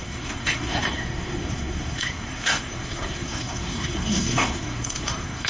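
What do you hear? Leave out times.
Spoon and fork clinking and scraping against a plate during a meal: scattered short clicks.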